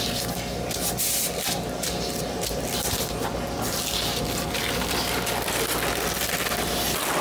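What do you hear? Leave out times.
A sheet of paper being handled and smoothed by hand over a rhinestone template: faint rustling and rubbing, with scattered light clicks and taps.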